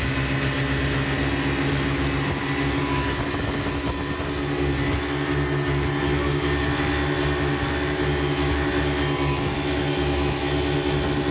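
Twin 40 hp outboard motors running together at a steady cruising speed, holding an even pitch. Under them is the rush of the wake and the wind.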